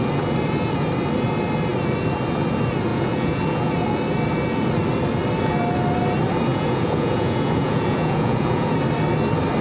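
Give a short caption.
Steady rush of airflow over the canopy and fuselage of an unpowered Schleicher ASW-15b sailplane in gliding flight, heard from inside the cockpit. A faint high warbling tone wavers up and down in pitch over it.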